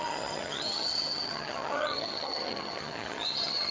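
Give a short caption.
Swim-meet spectators cheering and shouting during a race.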